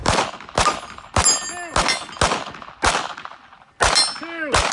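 Pistol shots fired in quick succession at steel targets, eight sharp cracks about half a second apart with a short pause before the last two. Hit steel plates ring and clang after several of the shots, with tones that waver in pitch.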